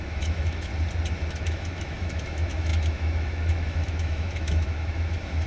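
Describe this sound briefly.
Steady low rumble of airflow and engines on the flight deck of a Boeing 737-800 in descent, with scattered faint ticks.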